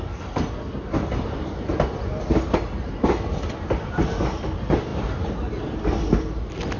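Passenger train in motion, heard from inside the coach: a steady low rumble with irregular clacks and knocks of the wheels over the rail joints.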